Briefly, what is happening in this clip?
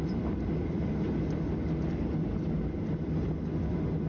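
Inside the cabin of a Boeing 737-800, its CFM56-7B turbofan engines running at taxi power: a steady low drone with a constant hum.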